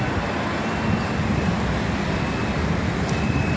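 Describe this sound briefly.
City street traffic: cars passing on the road, a steady rumble of engines and tyres.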